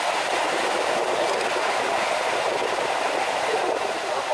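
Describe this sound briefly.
Ocean surf breaking and washing over lava rocks at the shore: a steady wash of noise that swells and eases slightly.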